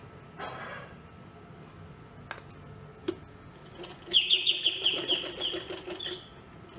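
Domestic sewing machine stitching through cotton lawn fabric: a brief rattle of stitches about half a second in and a couple of sharp clicks, then a fast, even run of needle strokes lasting about two seconds before it stops.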